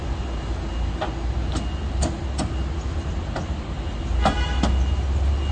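Scattered clicks and knocks from handling the air-conditioner outdoor unit's sheet-metal cover as it is hooked back on, with a ringing metallic clank about four and a half seconds in, over a steady low rumble.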